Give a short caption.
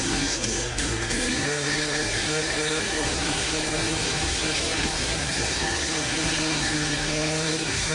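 Dirt bike engine revving up and down while riding on ice.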